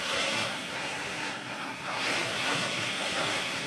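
Juki industrial sewing machine's motor humming steadily, with indistinct voices in the background.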